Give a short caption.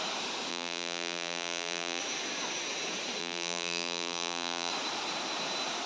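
Waterfall's water rushing down, a very loud, steady, even rush that does not change.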